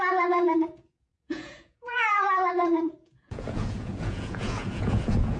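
A wet cat being bathed yowls in protest: two long drawn-out meows of about a second each, sliding slightly down in pitch, with a short cry between them. The cries stop about three seconds in.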